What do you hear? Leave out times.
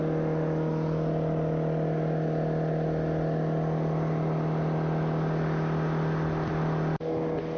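Van's RV-7A light aircraft's piston engine and propeller running steadily in flight, heard from inside the cockpit as a constant, even-pitched drone.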